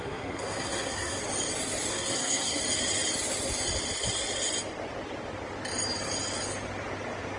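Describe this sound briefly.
Freeport surface grinder running with a steady motor hum.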